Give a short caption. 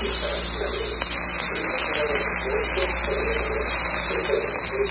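Yakisoba noodles, cabbage and pork sizzling steadily on a flat steel teppan griddle.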